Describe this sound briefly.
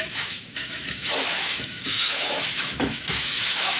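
Plywood crosscut sled pushed back and forth over the Festool table saw top, its runners rubbing in the slots: several scraping strokes with a few short knocks as it stops and turns back. The freshly sanded runners still drag a little.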